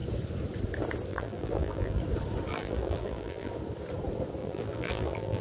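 Wind buffeting the microphone, a steady low rumble, with a few light clicks scattered through.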